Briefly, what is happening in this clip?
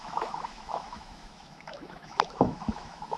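Kayak paddling: light water splashes and drips with a few sharp knocks.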